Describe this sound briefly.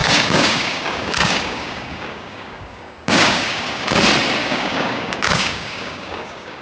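Aerial firework shells bursting overhead.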